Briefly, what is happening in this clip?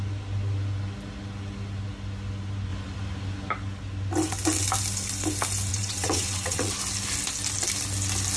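Chopped ginger sizzling in hot oil in a pot.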